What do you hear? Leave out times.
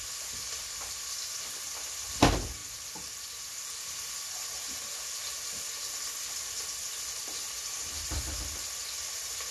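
Food frying with a steady sizzle in an aluminium pot on a gas stove, with light clinks and scrapes as it is stirred.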